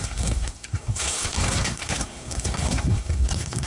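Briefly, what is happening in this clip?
Caged European goldfinches fluttering and scrabbling on the perches, with irregular knocks and rattles against the cage.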